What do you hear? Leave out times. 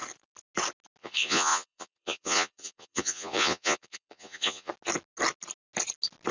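Metal parts of an old electric chainsaw's gearbox clicking and scraping as a screwdriver pries at a gear inside the housing and the gears are handled.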